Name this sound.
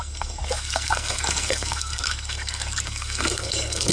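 water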